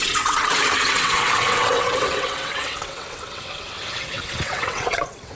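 Liquid poured from a plastic jug into a stainless-steel pot of plant material: a steady splashing pour that starts at once and tapers off over about five seconds.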